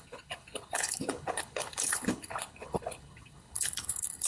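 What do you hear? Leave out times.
A person biting and chewing a fried chicken wing.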